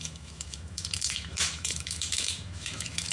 aluminium-pills
This is the sound of pulling a pill out of a plastic and aluminum packaging
Este es el sonido de sacar una pastilla de un empaque de plástico y aluminio
Grabado en Apple Watch Series 6